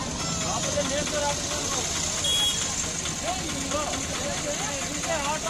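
Several people talking, the words unclear, over a steady background rumble. A short high-pitched tone sounds about two seconds in.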